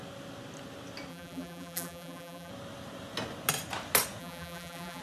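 Metal kitchen tongs clinking against a granite countertop: one sharp click about one and a half seconds in, then a quick cluster of three or four knocks, the last one ringing briefly.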